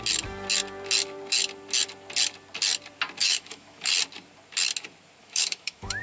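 Ratchet wrench clicking as a nut on a 12-volt battery terminal is tightened, about two sharp clicks a second, spacing out toward the end.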